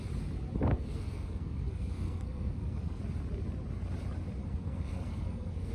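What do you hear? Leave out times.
Wind buffeting the microphone over the steady low rumble of a boat under way on open water.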